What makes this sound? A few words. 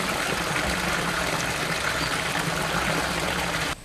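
running water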